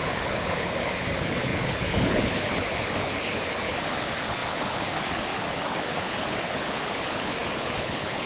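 Water rushing steadily over a low concrete weir: an even, unbroken rush with a brief low rumble about two seconds in. The sound cuts off abruptly just before the end.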